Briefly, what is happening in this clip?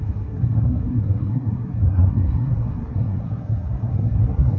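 Car cabin noise while driving.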